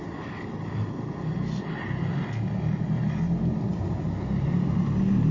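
Gas torch flame running with a steady low rumble, growing louder toward the end, as it heats the aluminium evaporator plate of a refrigerator to braze a puncture shut with aluminium rod.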